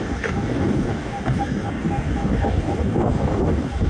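Wind buffeting the microphone over car engines running at low speed, with a few short knocks and some voices.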